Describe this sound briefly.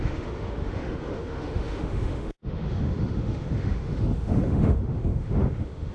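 Wind rushing over a bicycle-mounted action camera's microphone while riding, with a faint steady hum from the bicycle's tyres rolling on the path.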